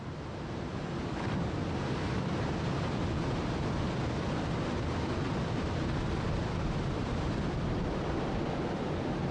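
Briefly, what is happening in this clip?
Small waterfalls and cascades pouring over a rock ledge into a pool.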